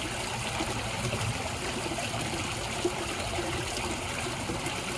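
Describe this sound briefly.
Koi pond water running and trickling steadily.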